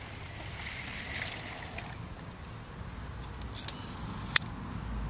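Low rumble of wind and handling noise on an outdoor microphone, with one sharp click about four seconds in.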